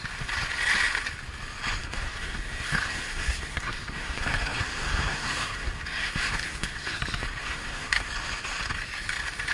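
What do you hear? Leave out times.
Skis scraping and hissing over packed snow during a downhill run, swelling with each carved turn, with scattered small knocks.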